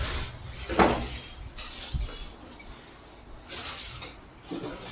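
Plastic carry bags and food packets rustling and being handled, with a sharp knock about a second in and a softer thump shortly after.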